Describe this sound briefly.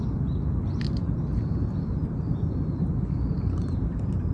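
A steady low outdoor rumble with faint small-bird chirps over it. A few sharp clicks.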